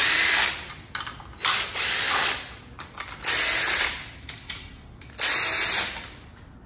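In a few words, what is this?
power driver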